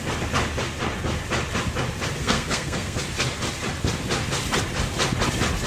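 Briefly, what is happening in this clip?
Steam train running along the line, heard close to the locomotive: steady steam hiss and exhaust beats over the rattle of the wheels clacking on the rail joints.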